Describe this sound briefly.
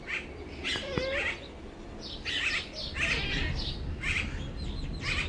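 Birds chirping in many short, rapid calls throughout.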